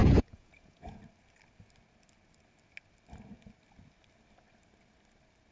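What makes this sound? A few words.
underwater ambience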